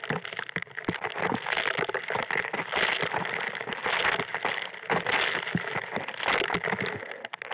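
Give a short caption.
Gravel and small rocks clattering against the steel nozzle of a Model 625 HD P hand suction dredge as they are sucked in, heard underwater: a dense, continuous rattle of small impacts.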